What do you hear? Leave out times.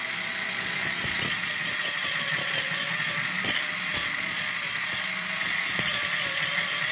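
Electric angle grinder running under load, its abrasive disc grinding the teeth of a large steel gear: a steady motor whine that sags and wavers slightly as the disc bites, over a harsh grinding hiss.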